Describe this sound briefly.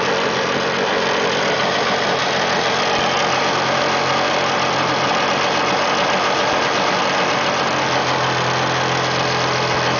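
Two-stroke twin engine of a 1988 Kawasaki JS550 stand-up jet ski idling steadily, running well after its carburettor and fuel tank were flushed.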